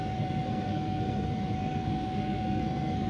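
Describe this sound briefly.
General Electric GE90-115B turbofan of a Boeing 777-300ER running at climb power, heard inside the cabin beside the engine. It makes a steady, loud rush of air and engine noise with one constant fan tone and a fainter tone an octave above it.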